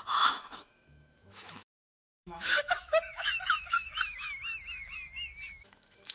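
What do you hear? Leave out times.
Eating sounds as cheese-covered fried chicken is bitten and chewed, with short wet clicks.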